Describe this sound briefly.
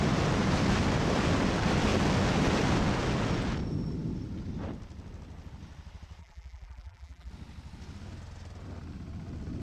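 Motorcycle ride.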